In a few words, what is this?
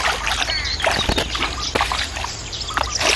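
water splashing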